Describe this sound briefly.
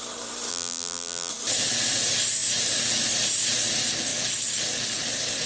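Belt grinder running, with the steel of an old file pressed against the moving abrasive belt: a steady grinding hiss over the motor's hum.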